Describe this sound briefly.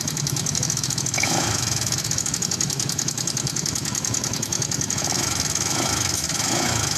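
Honda Vario 150 scooter's single-cylinder engine idling with a fast, even metallic ticking from the top end. It is the typical sign of a failed cam chain tensioner, whose plunger pin the mechanic later finds worn out.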